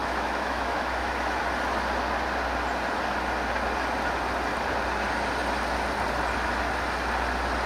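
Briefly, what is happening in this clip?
JCB Fastrac 4220 tractor engine running steadily under load while pulling a reversible plough.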